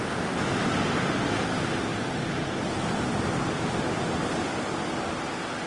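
Ocean surf breaking and washing ashore: a steady rushing that swells a little about half a second in.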